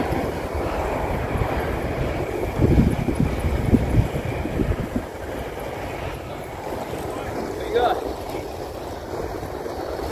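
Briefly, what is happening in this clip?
Inline skate wheels rolling steadily over pavement.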